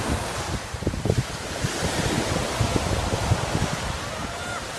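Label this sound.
ocean waves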